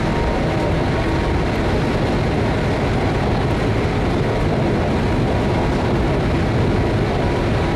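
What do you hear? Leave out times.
Cabin noise inside a JR 119 series electric train car running at steady speed: an even, loud rumble of wheels and running gear on the track, with a faint steady hum held through it.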